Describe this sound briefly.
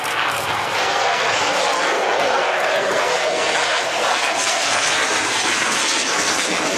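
Jet fighter flying past.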